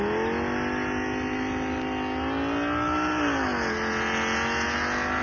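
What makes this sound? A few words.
car exhaust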